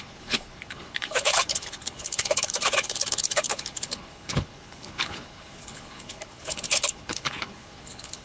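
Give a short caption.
Small hard plastic kit parts clicking and rattling together as they are picked up and handled on a desk, with scattered sharp clicks and a few short stretches of rattling.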